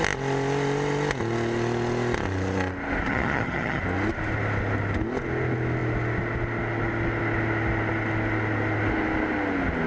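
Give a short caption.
Exhaust of an Alfa Romeo Giulia Quadrifoglio's Ferrari-derived 2.9-litre twin-turbo V6, heard from the rear of the car.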